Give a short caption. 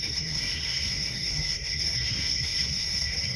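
A steady chorus of crickets chirping without a break.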